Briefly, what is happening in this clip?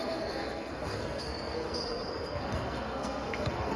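A basketball bouncing on a hard tiled floor during live play in a large echoing hall, with sharp knocks and short squeaks over the voices and shouts of players and spectators.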